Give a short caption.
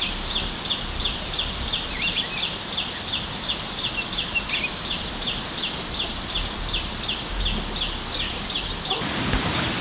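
Outdoor ambience.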